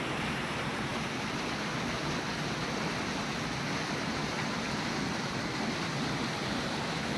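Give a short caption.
Muddy water rushing steadily along a concrete irrigation channel, a constant loud wash.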